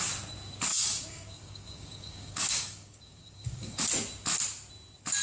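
Airsoft BB gun firing six single shots at irregular intervals, each a sharp crack with a short tail.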